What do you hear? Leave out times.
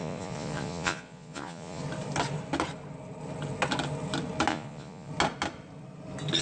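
A utensil clinking and scraping against a metal pan as shrimp are stirred and tossed, in scattered sharp knocks over a steady low hum.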